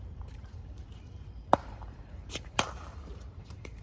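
Pickleball paddles striking a hard plastic pickleball in a rally: sharp pops, the loudest about one and a half seconds in, then two more in quick succession a second later.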